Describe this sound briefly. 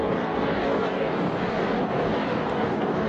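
Mi-35 helicopters flying past low, the whine and rotor noise of their twin TV3-117 turboshaft engines.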